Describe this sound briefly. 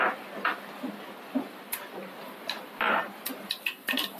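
Mustard seeds starting to pop in hot coconut oil in a pan.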